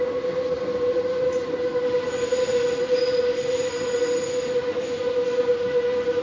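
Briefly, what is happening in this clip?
Metro train running, heard from inside the car: the rumble of the ride under a steady whine.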